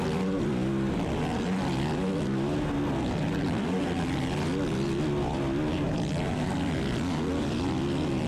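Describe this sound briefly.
Race ATV's engine at full racing load, its revs climbing and dropping again and again through gear changes and corners.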